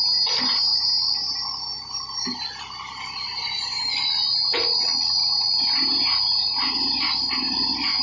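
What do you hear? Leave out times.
Tractor-mounted backhoe loader digging a trench: a steady high whine from the running machine, shifting slightly in pitch as it works, with scattered knocks and scrapes as the bucket breaks through the soil and clods.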